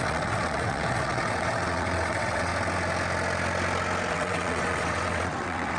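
Tractor diesel engines running hard under load as a Sonalika DI 60 and a Farmtrac 60 pull against each other in a tug-of-war, a loud steady engine drone with a brief dip about five and a half seconds in.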